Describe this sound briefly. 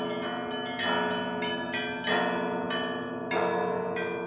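Bells ringing in a steady, unbroken run of overlapping strikes.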